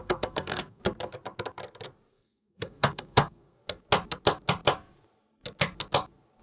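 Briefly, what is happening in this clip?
Small magnetic balls clicking and snapping together in quick rattling runs as they are handled and joined. The runs come in bursts separated by brief silences.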